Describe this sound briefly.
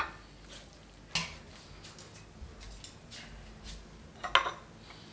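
Kitchen clatter: a stainless mesh strainer knocking against a ceramic plate while soba noodles are tipped out.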